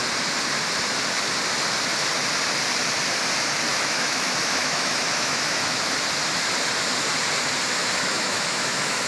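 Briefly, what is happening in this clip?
Small waterfall pouring down a rock face into a plunge pool.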